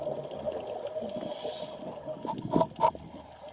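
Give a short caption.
Scuba divers breathing underwater through their regulators.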